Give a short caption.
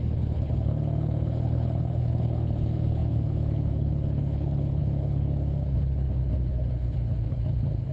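1966 Triumph TR6R Trophy's 650cc vertical-twin engine running under way, its note rising and falling with the throttle.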